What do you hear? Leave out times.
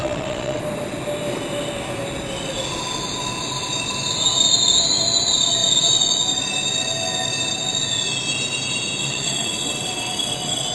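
New York City Subway R142A train pulling into a station and braking to a stop.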